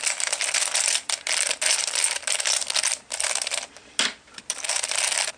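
Square-1 puzzle's plastic layers being turned and sliced in quick succession through a permutation algorithm: a dense run of clicking and rattling broken by brief pauses, dying away near the end.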